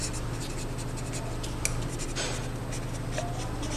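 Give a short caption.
Felt-tip sketch pen writing on a paper sheet: short irregular scratchy strokes, over a steady low hum.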